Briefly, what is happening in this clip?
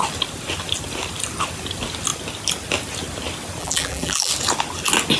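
Crunching and chewing of tortilla chips dipped in salsa: a string of small crisp crunches.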